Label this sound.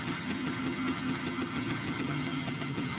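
ATV engine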